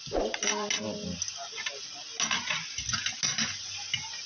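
Metal spoon and fork clinking and scraping against a plate as rice is scooped, in two clusters of sharp clicks: about half a second in and again around three seconds in.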